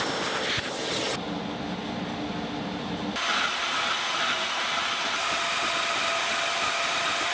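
A shop vacuum hose sucking up sawdust with a steady hiss. After a lower hum in the middle, a portable bandsaw runs from about three seconds in, cutting a steel bar, with a steady hiss and whine.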